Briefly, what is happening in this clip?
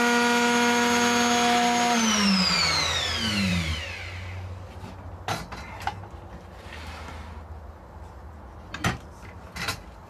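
Triton router running at speed with a steady high whine, its cutter cutting into the wooden Telecaster body.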